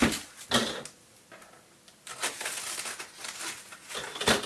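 Cardboard shipping boxes being set down and shifted on a tabletop: two dull thumps near the start, then quiet scraping and handling of the cardboard, and another knock near the end.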